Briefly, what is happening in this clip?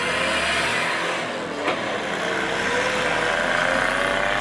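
Engines of large Shatun Neo all-terrain vehicles revving as they drive off through snow, their pitch rising and falling, over a steady rush of tyres and snow.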